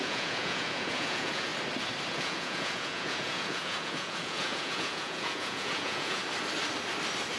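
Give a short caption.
Freight cars rolling past: a steady rumble and clatter of steel wheels over the rails.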